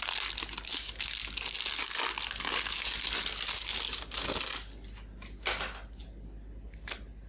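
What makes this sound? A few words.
foil wrapper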